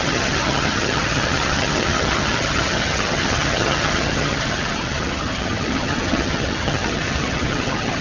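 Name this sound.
river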